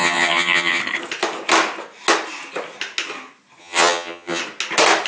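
Radio Flyer wooden walker wagon clattering as it is pushed across a parquet floor, with a loaded child inside, then a string of sharp separate knocks.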